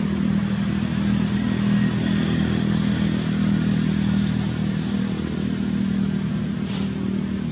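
Steady low motor hum, like an idling engine, with a brief high-pitched chirp about six and a half seconds in.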